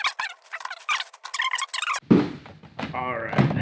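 Clear plastic bag crinkling and rustling in quick crackles as a CGC-graded comic slab is slid out of it. About two seconds in, a short fuller sound with a wavering pitch follows.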